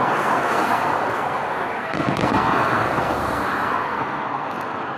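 Aerial fireworks display: a quick cluster of several sharp bangs from shells bursting about two seconds in, over a steady noisy background.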